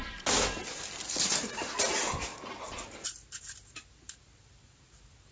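A few sharp thuds and knocks, followed by a stretch of clattering commotion that cuts off suddenly, leaving only a few faint ticks.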